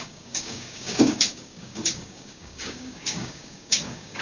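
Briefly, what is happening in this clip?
Small twigs being pruned from an elm bonsai forest: a series of about eight sharp snips and snaps.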